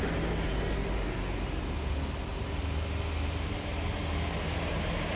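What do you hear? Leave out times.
Tractor engines running as a line of tractors drives past one after another, a low steady rumble that swells as each tractor comes close.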